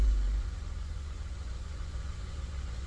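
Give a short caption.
BMW E46 inline-six petrol engine catching on the starter and flaring up in revs.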